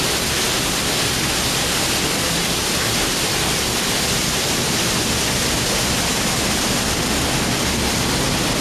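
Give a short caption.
Small forest waterfall pouring over rock into a stream, a steady close rush of falling water, heavy in the hiss.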